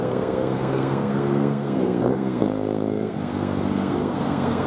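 Outboard motor on a speedboat towing an inflatable donut ride, running hard; its pitch dips and climbs back about two seconds in, then the engine note fades into the wash of waves and wind.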